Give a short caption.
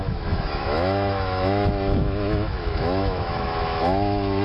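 Small gasoline engine of a large home-made RC car revving up and falling back over and over as the throttle is worked.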